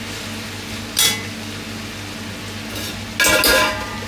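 A stirring utensil knocking against a cast-iron pot of vegetables: a sharp knock just after the start, another about a second in, and a louder ringing clatter near the end as the utensil is set down in the pot. A steady low hum runs underneath.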